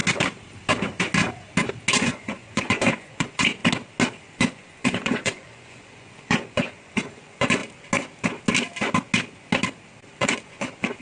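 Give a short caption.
Popcorn kernels popping in a lidded pot.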